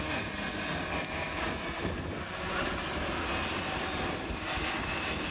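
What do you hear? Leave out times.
A pack of Raket racing karts, their small two-stroke engines whining together as they lap the track.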